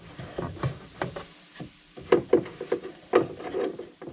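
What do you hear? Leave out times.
Handling noises from fitting a submersible washdown pump and its hose into a mill's coolant tank: irregular knocks and clunks of plastic against the tank.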